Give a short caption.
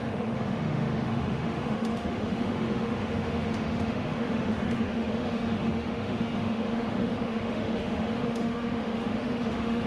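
Steady mechanical hum with a constant rushing hiss that does not change, and a few faint light clicks now and then.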